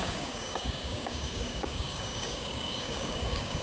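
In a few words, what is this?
motor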